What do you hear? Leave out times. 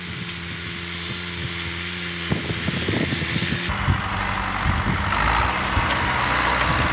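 John Deere 245 compact tractor's three-cylinder diesel engine running while its front loader pushes snow.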